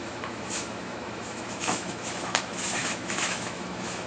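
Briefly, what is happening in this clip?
A dog rummaging with its head and paws in a pile of clothes.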